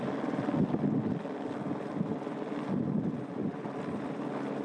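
Eurocopter AS350 B3 helicopter running steadily overhead while carrying a heavy antenna on a long line beneath it, with wind blowing across the microphone.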